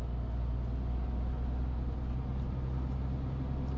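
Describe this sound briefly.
Semi-truck heard from inside its cab on the move: a steady low engine drone with road noise that shifts in level a few times.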